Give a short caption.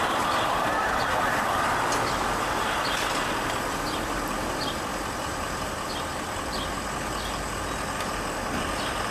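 Steady road traffic and idling vehicle noise, swelling and fading gently as vehicles pass, with no siren yet.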